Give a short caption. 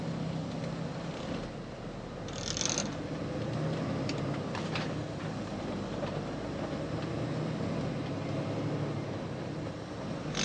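Semi truck's diesel engine and road noise heard from inside the cab while driving: a steady low drone whose pitch shifts a little as the engine speed changes. A few short hissing or rattling noises cut in.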